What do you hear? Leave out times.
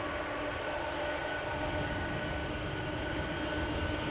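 Jet engines of a Boeing 747-400 freighter running at low taxi thrust as the airliner turns onto the runway.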